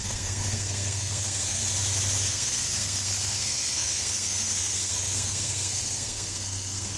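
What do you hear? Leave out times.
Diesel-electric freight locomotives of a K&O train passing close by.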